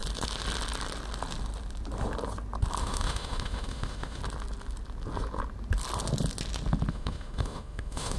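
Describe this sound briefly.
Kokomo Slime's 'Frosted Popping Candy' crunchy slime being squeezed and pressed by hand, making a dense run of crackles and crinkling pops with brief lulls now and then.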